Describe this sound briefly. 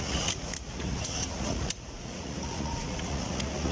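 Airport terminal hall noise: a steady hum and hiss, with suitcase wheels rolling over a hard stone floor.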